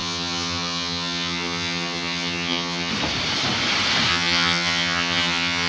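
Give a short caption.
French steam train arriving.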